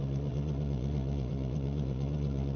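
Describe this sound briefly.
Muscle car engine idling steadily, recorded in a large room.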